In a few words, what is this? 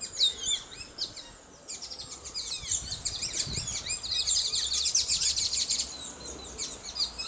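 birds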